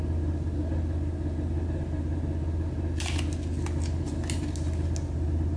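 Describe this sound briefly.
A steady low hum runs without change.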